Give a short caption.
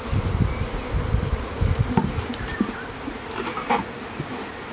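A swarm of honeybees buzzing in a steady, even drone, with a few short knocks and low handling rumbles over it.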